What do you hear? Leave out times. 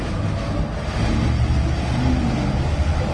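Double-deck Sydney Trains electric train moving along the platform: a steady low hum and rumble from the train.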